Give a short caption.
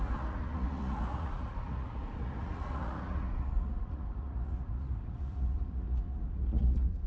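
Road noise of a moving car heard from inside the cabin: a steady low rumble of engine and tyres.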